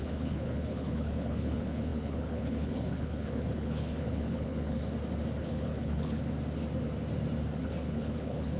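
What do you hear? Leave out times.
Steady low mechanical hum with several held tones, with faint scratching of a pen writing on paper.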